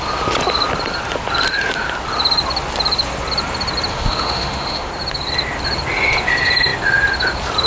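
Birds calling: rapid runs of short high chirps repeating throughout, with lower wavering calls that step down in pitch near the end, over scattered clicks and a steady low rumble.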